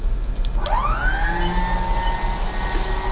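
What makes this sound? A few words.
hot air station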